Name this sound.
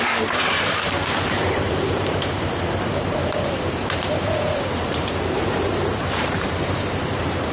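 insects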